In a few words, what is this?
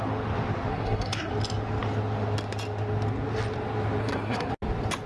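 machine hum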